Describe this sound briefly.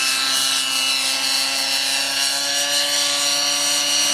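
Nitro glow engine and rotor of a T-Rex 600LE model helicopter spooling up from a low idle.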